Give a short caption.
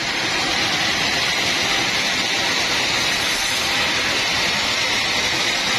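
Band sawmill running and sawing through a large teak log.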